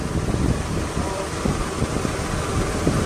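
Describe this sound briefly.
Steady low rumbling noise of air buffeting a clip-on microphone, a fluttering wind-like roar with no other distinct sounds.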